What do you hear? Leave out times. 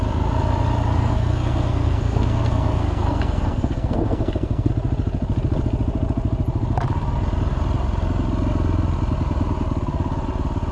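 Dirt bike engine running under way on a trail, its pitch shifting up and down as the throttle is worked, with a few sharp knocks along the way.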